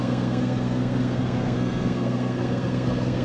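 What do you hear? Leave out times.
Single-engine light aircraft's piston engine and propeller droning steadily in cruise, heard from inside the cockpit, with a constant low hum and wind rush and no change in pitch.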